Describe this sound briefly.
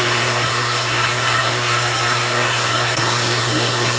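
Metal lathe running steadily, its chuck spinning a steel bar while the cutting tool turns it down: a constant low hum with an even hiss over it.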